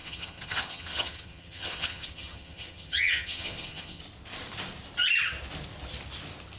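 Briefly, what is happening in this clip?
Princess parrots rustling and crinkling gift-wrapping paper as they clamber over wrapped presents, with about four short high chirps from the birds along the way.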